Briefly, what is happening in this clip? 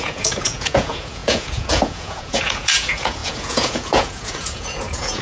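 Irregular sharp plastic clicks and snaps with brief scraping as a brush cutter's nylon-cord trimmer head is handled and its nylon line is pulled through the head.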